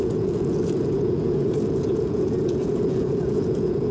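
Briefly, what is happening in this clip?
Steady low rumble of an Airbus A220's Pratt & Whitney PW1500G geared turbofans and rushing air, heard from inside the passenger cabin. It holds even throughout, with no change in pitch or level.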